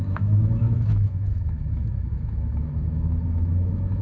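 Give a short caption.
Ford Courier's 1.5-litre, 100 hp engine pulling at full throttle during a 0–100 km/h acceleration run, heard from inside the cabin.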